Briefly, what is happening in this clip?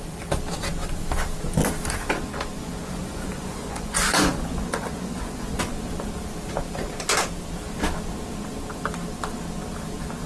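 Scattered light clicks and taps of plastic and a small screwdriver as the bottom cover of a Dell Latitude 5580 laptop is unscrewed and pried off.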